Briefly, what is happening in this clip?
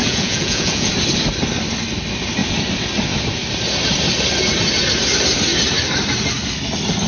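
A passenger train of red LHB coaches running past close by, a steady loud noise of steel wheels on the rails.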